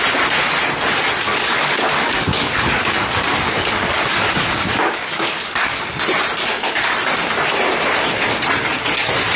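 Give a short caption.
Hail and rain pelting down on a roof and the ground: a dense, continuous clatter of countless small impacts.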